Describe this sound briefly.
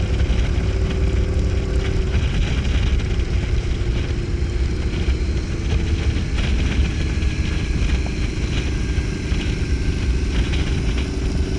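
Harley-Davidson Street Glide Special's V-twin running at highway cruise under heavy wind rush.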